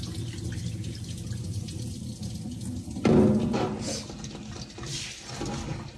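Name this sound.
rice rinsing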